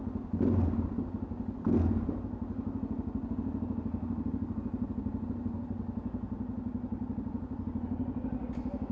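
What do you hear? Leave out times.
Yamaha XT660X single-cylinder four-stroke engine running steadily at low speed as the motorcycle rolls slowly along.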